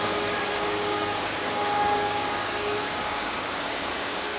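Diesel engine of a tracked RNLI lifeboat launch-and-recovery tractor running in the surf, a steady pitched engine note with a low hum that fades about two and a half seconds in, over the steady wash of breaking waves.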